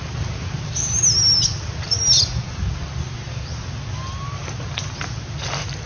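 Two short, very high-pitched squeaky calls, wavering and falling slightly in pitch, about a second apart, over a steady low hum.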